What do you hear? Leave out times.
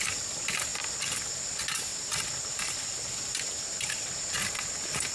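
A hoe chopping and scraping into weedy soil in irregular clusters of short strikes. Under it runs a steady high-pitched insect drone.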